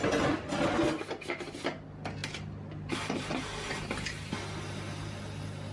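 Pots and lids clattering on a stovetop for about three seconds, then a sudden steady hiss of steam from a stovetop pressure cooker as its pressure is released, slowly fading.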